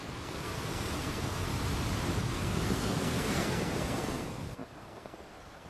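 Sea waves surging, the rush swelling for a few seconds and then cut off abruptly about four and a half seconds in, leaving a quieter hiss.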